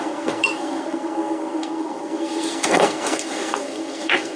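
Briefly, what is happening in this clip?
Hammer blows on a hand punch driving a hole through a red-hot steel bar on an anvil.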